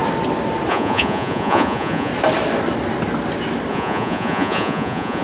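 Steady wind and water noise on an open pontoon boat, broken by three sharp knocks in the first half, the middle one loudest.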